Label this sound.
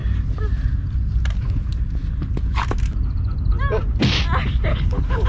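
badminton racket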